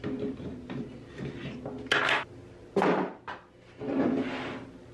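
Adjustable wrench turning and working off the plastic port caps on an aluminium differential oil cooler: scattered clicks and scraping of plastic and metal, with one sharp click about two seconds in the loudest.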